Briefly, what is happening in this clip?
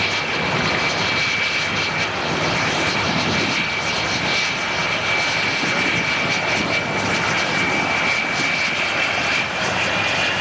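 Engines of a four-engined propeller airliner running steadily.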